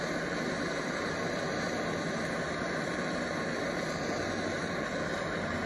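Handheld propane torch burning with a steady, even hiss as its flame heats a copper pipe joint.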